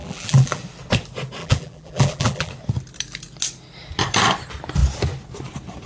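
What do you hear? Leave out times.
Packing tape on a cardboard box being cut with a blade: a run of scraping clicks and knocks.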